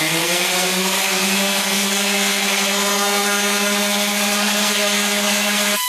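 DeWalt random orbital sander running on a Corian-and-walnut trivet. Its motor rises in pitch as it starts, holds a steady hum with the pad rubbing the surface, then winds down with a falling whine near the end.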